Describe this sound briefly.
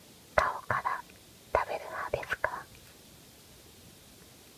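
Close-up whispered speech in short phrases, with quiet pauses between them.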